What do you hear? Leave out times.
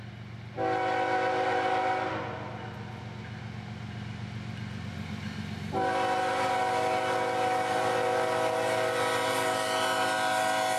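Diesel locomotive air horn sounding a chord of several notes in the grade-crossing pattern: long, long, short, long. This is the standard warning for a public road crossing. Beneath the horn.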